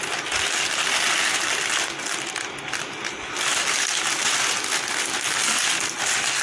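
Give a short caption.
Thin plastic courier mailer bag crinkling and crackling as hands cut and pull it open, with irregular rustles and a few sharp crackles.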